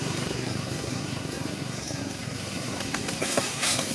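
Steady low hum of a running engine, with a few short scuffs and clicks near the end.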